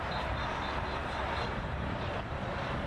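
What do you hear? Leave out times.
Steady low rumble of wind on the camcorder's microphone, over a faint outdoor background of a sports field.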